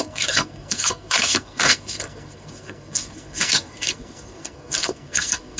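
A tarot deck being shuffled by hand: irregular sharp card clicks and snaps, about three a second, with short pauses between runs.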